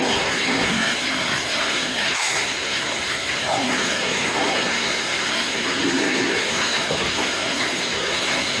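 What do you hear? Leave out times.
Food frying in oil in a pan, a steady sizzle, with several sharp clinks and knocks of a utensil against the pan and other cookware.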